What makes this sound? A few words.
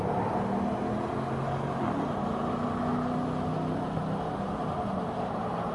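football kick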